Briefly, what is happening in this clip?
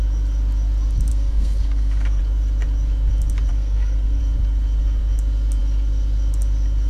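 Steady low background hum, with a few faint clicks of a computer mouse scattered through it.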